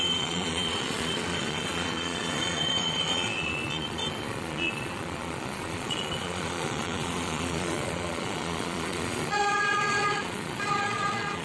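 Street traffic, with engines of passing motorcycles and other vehicles running. A vehicle horn honks twice near the end, a longer toot and then a shorter one.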